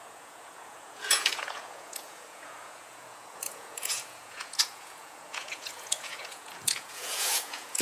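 Irregular light clicks, taps and short rustles from small objects being handled, the loudest cluster about a second in and more frequent in the second half.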